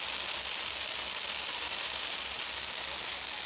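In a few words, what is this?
firecrackers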